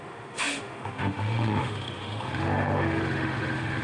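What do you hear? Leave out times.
Komatsu PC120-5 excavator's diesel engine running steadily with a faint whine as the boom and bucket work.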